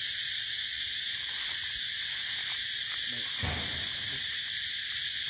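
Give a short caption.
Steady, high-pitched drone of a forest insect chorus.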